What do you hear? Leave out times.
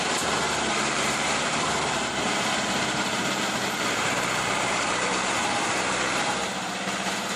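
Zetor tractor's diesel engine running hard as the tractor churns through deep mud. Its note wavers up and down a little.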